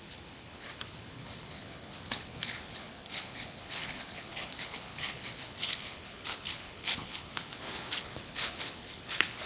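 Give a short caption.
A buck deer walking through dry fallen leaves.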